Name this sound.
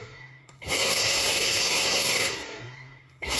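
vacuum cleaner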